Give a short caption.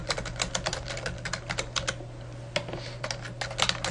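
Typing on a computer keyboard: a fast, uneven run of key clicks with a couple of brief pauses, over a faint steady low hum.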